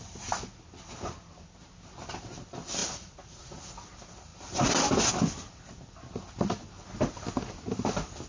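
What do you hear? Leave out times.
A dog and a rooster scuffling on a leather couch: irregular bursts of rustling and scrabbling, several loud ones with quieter gaps between.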